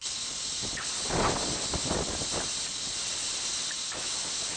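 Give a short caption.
Belt grinder running with a forged steel double bit axe head pressed against the abrasive belt: a steady high hiss of grinding.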